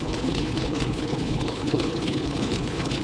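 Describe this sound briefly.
Heavy rain falling on a moving car, heard from inside the cabin, with steady road and engine noise underneath and fine scattered drop ticks.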